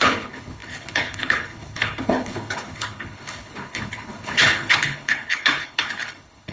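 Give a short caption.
Screwdriver turning a small screw out of a microwave oven's high-voltage capacitor bracket.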